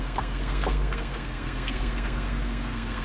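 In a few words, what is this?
jeep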